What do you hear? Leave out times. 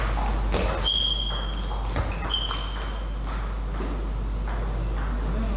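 Table tennis rallies: a ball clicking sharply off bats and table in quick strings of hits, with pauses between points.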